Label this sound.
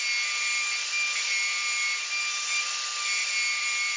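router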